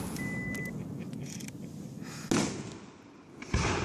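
Aerial firework shells bursting: two sharp bangs, the loudest about halfway through and another near the end, each trailing off in a short echo.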